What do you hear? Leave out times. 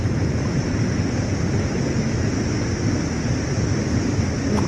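Steady outdoor wind rumble on the microphone.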